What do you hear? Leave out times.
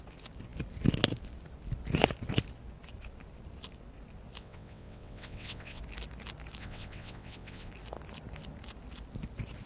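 Two prairie dogs gnawing kernels off a raw white corn cob: a steady run of small crisp crunches and bites.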